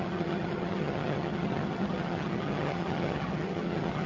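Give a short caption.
Bobcat S250 skid-steer loader's diesel engine running steadily under load as it pushes litter.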